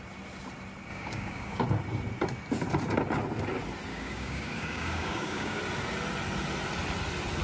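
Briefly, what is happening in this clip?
McNeilus rear-loader garbage truck running at the curb.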